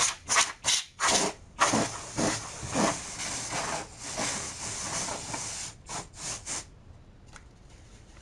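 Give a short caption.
Can of compressed air spraying to blow dust out of a computer's insides.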